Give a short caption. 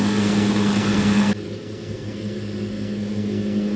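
Krone BiG M 420 self-propelled mower's engine running steadily under load while mowing grass, a deep even drone. Its tone and level shift abruptly a few times.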